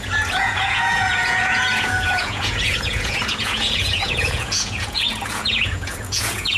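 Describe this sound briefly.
Birds chirping and twittering continuously.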